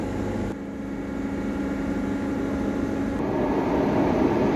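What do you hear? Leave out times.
Passenger train running through the station.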